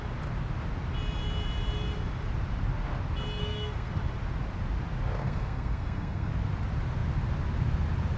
Quai Joseph Gillet, Lyon, France - Arres de péniches
Quai de Saône à Lyon 4e, près du Pont Schuman, des amarres dune péniche à quoi gémissent.